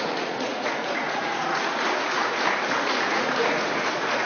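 Ringside audience applauding steadily, many hands clapping.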